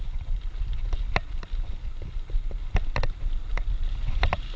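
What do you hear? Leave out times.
Mountain bike ridden fast over a rough dirt trail: a steady low rumble of wind and tyres, with a constant irregular stream of rattles and knocks as the bike jolts over bumps.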